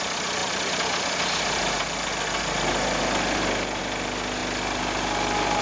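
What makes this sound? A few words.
car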